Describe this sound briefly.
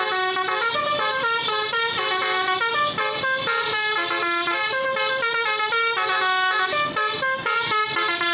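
Indonesian tour bus telolet horn, a bank of electric air-horn trumpets, playing a fast, unbroken tune of short stepping notes. It is loud and runs without a pause.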